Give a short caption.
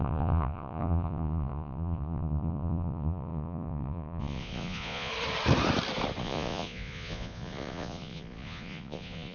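6S brushless-powered Traxxas Maxx RC monster truck driving over bark mulch and gravel, with wind noise on the microphone.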